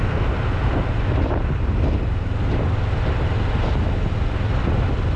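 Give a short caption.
Honda CB500X parallel-twin motorcycle engine running steadily under way, with wind rushing over the rider's microphone.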